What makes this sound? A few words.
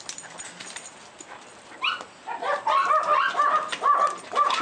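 dog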